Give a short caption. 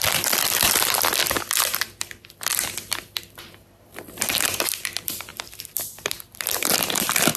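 Plastic and paper packaging crinkling and rustling in irregular bursts as it is handled and unwrapped.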